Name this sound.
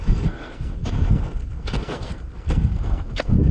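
footsteps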